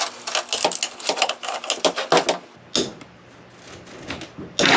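Hand ratchet clicking in quick runs as it backs out the half-inch bolts holding the stator support in a 47RE/48RE transmission front pump. Near the end comes a single louder clunk as the metal pump is handled on the steel bench.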